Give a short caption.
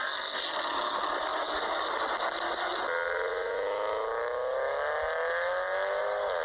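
Two car engine recordings back to back.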